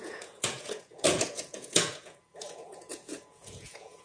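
A few light clicks and knocks, spaced irregularly, from handling a metal post office box: its small door, key and the mail taken from it.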